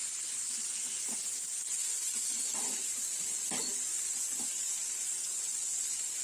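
Cut green beans and potato pieces sizzling in oil and masala in a kadhai, stirred with a spatula that scrapes and knocks against the pan several times. The sharpest knock comes about three and a half seconds in.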